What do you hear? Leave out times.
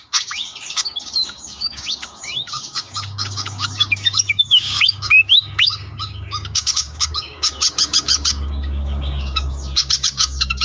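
Malaysian pied fantail calling and singing: dense runs of high chirps and quick sweeping whistled notes in several bursts, with a low hum underneath in stretches.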